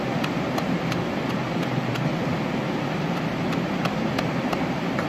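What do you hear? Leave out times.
Pestle pounding chilies and greens in a coconut-shell bowl, heard as light, irregular taps against the shell. A steady rushing noise runs underneath and is louder than the taps.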